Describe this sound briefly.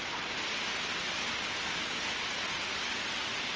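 Heavy rain falling steadily, a dense even hiss throughout.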